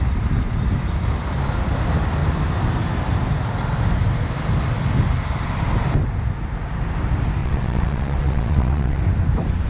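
Wind buffeting the microphone of a moving motorbike, with steady road and traffic noise beneath it. A single sharp click about five and a half seconds in.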